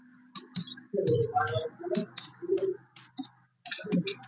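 Marker writing on a whiteboard: a string of short, irregular clicks and scrapes as the letters are drawn.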